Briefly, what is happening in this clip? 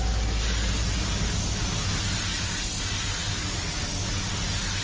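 Compressed-air paint spray gun hissing steadily while spraying paint onto a car body.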